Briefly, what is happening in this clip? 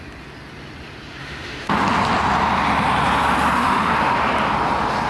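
Outdoor airport noise in stormy wind, a steady rushing roar with no clear engine whine.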